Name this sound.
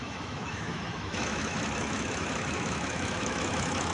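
diesel engine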